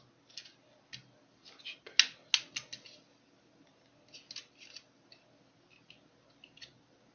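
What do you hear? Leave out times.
Hard plastic parts of a Tobot Tritan transforming toy being handled, folded and snapped together by hand. Irregular light clicks and clacks of plastic joints, with a few sharper snaps.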